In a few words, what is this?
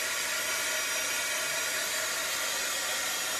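hair dryer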